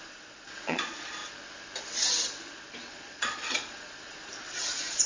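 Spatula scraping and clinking on a metal baking tray as cookies are lifted off it, in a few short scrapes about a second or so apart.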